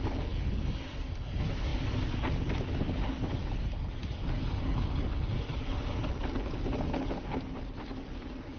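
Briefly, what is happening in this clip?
Cross-country mountain bike descending a rough downhill trail at speed: wind buffeting the microphone over the tyres rolling on dirt, with scattered clicks and rattles from the bike over rough ground.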